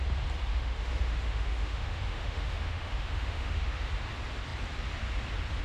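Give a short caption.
Steady outdoor street noise on a snowy road: a deep, fluttering rumble with an even hiss above it, and no distinct events.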